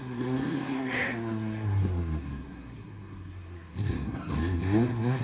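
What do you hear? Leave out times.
Engine of a Suzuki Jimny off-road 4x4 revving hard under load as it tries to climb a muddy bank out of a stream.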